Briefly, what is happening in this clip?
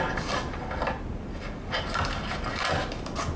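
A hand feeling along the underside of a wooden drawer: faint, scattered rubs and light knocks.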